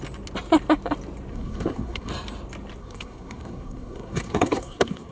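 Inside a moving car: steady low engine and road rumble, with irregular bouts of light jangling rattles about a second in and again near the end.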